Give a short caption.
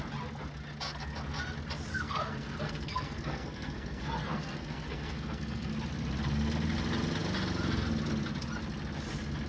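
Small vehicle's engine running while driving, heard from inside the cabin, with occasional clicks and rattles.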